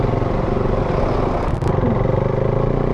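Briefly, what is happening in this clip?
Single-cylinder engine of a KTM 390 Adventure motorcycle running steadily at cruising speed.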